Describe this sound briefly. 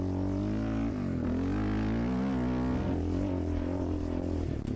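Yamaha Raptor 700R sport ATV's single-cylinder four-stroke engine running hard under way, its pitch rising and falling over and over as the throttle is worked and gears change.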